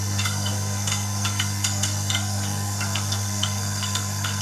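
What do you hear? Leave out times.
A homemade Farnsworth fusor running under high voltage with its grids glowing: a steady electrical hum with fast, irregular ticking and crackling over it.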